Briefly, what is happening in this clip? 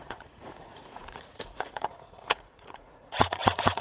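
Airsoft rifle firing in rapid clusters of sharp cracks.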